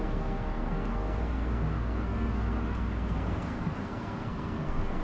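Steady low rumble of city traffic ambience with a constant hum, the low rumble dropping away about three and a half seconds in.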